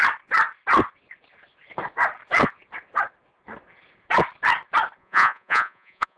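A dog barking repeatedly in quick runs of several barks, with short pauses of about a second between the runs.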